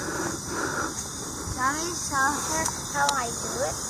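A voice speaking a few soft, quiet words about two and three seconds in, over a faint steady hiss.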